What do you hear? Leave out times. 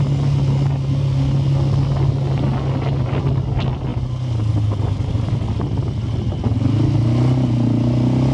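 A vehicle's engine running under way.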